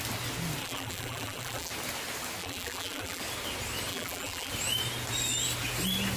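Light rain falling steadily, with small birds giving short chirps now and then.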